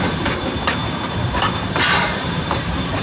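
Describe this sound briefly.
Amusement-park steam train running along the track, heard from just behind the locomotive.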